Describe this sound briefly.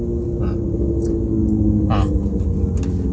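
Big motorcycle engine passing by the car.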